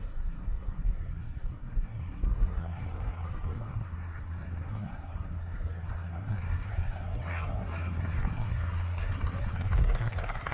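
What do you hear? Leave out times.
Robinson R22 Beta helicopter's engine and rotor running with a steady drone as it flies low past.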